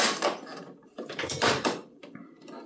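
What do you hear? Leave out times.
Plastic parts inside a laser printer's opened fuser area clicking and knocking as they are pushed and snapped into place by hand.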